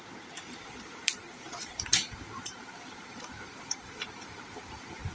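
Stiff laminated pages of a children's write-and-wipe book being flipped by hand, giving a few light ticks and snaps, the two loudest about a second and a half and one and a half seconds in.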